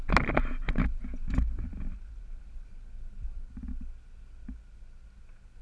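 Honda 150 four-stroke outboard motor running slowly at the stern, with an irregular low gurgling rumble that is loudest in the first two seconds, then settles to a quieter steady rumble with a faint whine.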